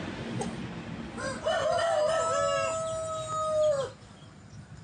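Brahma rooster crowing once, about one and a half seconds in: a few short broken notes, then one long held note that drops away at the end.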